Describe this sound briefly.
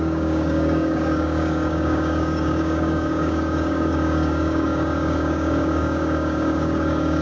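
A passenger boat's engine running at a steady speed: an even drone that holds unchanged throughout.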